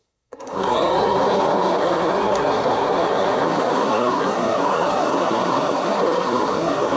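Eureka The Boss 1934B upright vacuum cleaner switched on: its motor starts about half a second in with a rising whine as it spins up, then runs steadily.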